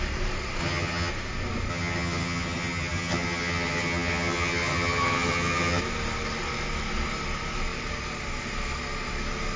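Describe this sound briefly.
ATV engine running while riding, its pitch rising and falling with the throttle, over a heavy low rumble.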